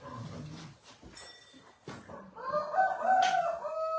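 A rooster crowing once, a long drawn-out crow that begins about two and a half seconds in and is still going at the end. Faint voices murmur before it.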